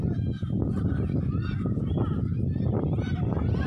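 Several children's voices shouting and calling over one another, high and overlapping, over a steady low rumble.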